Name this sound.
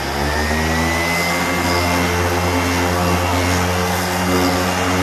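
orbital sander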